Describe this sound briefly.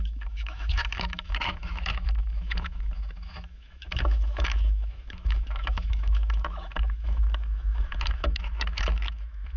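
Diver's exhaled bubbles from a scuba regulator underwater, a low rumble with crackling pops, in long spells broken by short quieter pauses.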